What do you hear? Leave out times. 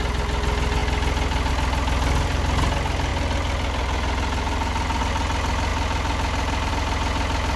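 Ford 4610 tractor's three-cylinder diesel engine idling steadily.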